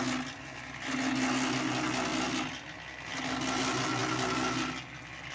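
Electric drum concrete mixer running while it mixes a batch of cement-sand mortar. Its steady hum swells and eases in a regular cycle about every two seconds.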